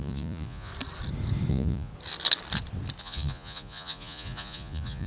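Metal clinking and rattling of via ferrata carabiners and lanyard gear against the steel safety cable. The rattling is loudest in a quick cluster a little over two seconds in, with scattered clicks after it. Low rumbling on the microphone runs under it.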